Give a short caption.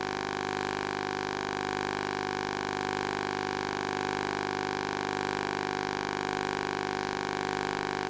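A steady, loud electrical buzz made of many fixed tones, unchanging in pitch.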